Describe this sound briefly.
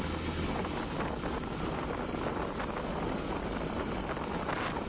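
Steady wind rush on the microphone of a moving motorcycle, with the bike's engine and road noise underneath.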